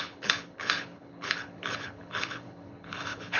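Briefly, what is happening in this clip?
Kitchen knife slicing an onion on a plastic cutting board.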